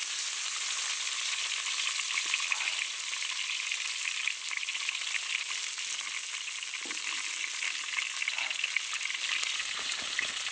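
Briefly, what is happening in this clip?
Dung beetles and lemongrass sizzling as they stir-fry in a wide metal pan: a steady frying hiss with occasional short knocks.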